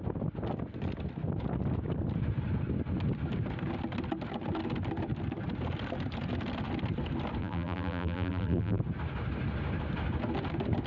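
Boat engine running with a steady low rumble, with wind buffeting the microphone.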